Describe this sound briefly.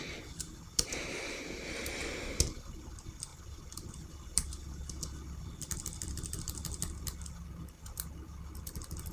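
Computer keyboard keys pressed in short, irregular taps, used to step through and adjust an on-screen flight-controller menu.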